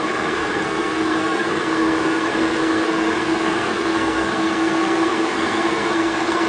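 Welov P100 air purifier's fan running: a steady rush of air with a hum that grows a little stronger about a second in.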